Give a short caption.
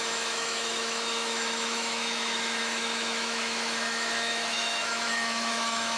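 Handheld electric router with a radius (round-over) bit running at steady speed, rounding the edge of wooden stair treads.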